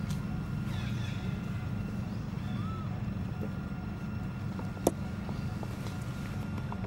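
Steady low rumble of background ambience, with a single sharp click about five seconds in and a few faint chirps.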